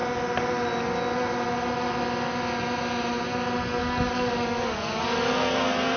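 DJI Air 2S quadcopter's propellers whining steadily as the drone descends and lands on paving. The pitch dips and wavers briefly about four and a half seconds in.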